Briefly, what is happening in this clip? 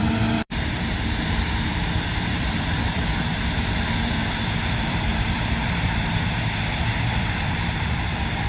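Claas Lexion 460 combine harvester working through wheat, its engine a steady drone.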